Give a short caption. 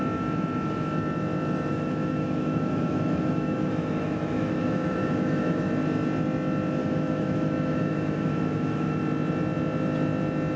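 Cabin noise of an Airbus A330-300 taking off and climbing out: the Rolls-Royce Trent 700 engines at high power make a steady rush with several high, steady whining tones above it.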